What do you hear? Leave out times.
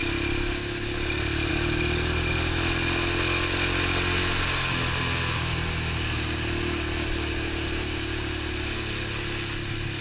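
Super pocket bike engine running under way, heard close up from the bike.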